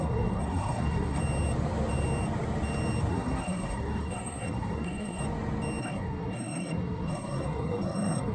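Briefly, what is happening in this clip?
Diesel truck engine running steadily while a backup alarm beeps in a regular series.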